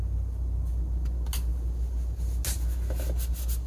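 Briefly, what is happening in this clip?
Paper rustling, light taps and rubbing as fingers press a sticker flat onto a planner page and slide sticker sheets across the table.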